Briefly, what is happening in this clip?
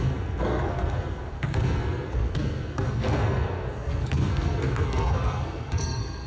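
Basketballs bouncing on a hardwood gym floor, several players dribbling and shooting at once, so the thuds land at irregular moments and echo around the large hall.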